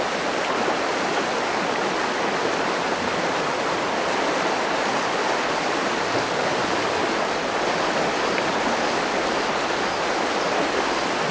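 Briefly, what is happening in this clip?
Steady rushing of a mountain river flowing over rocks.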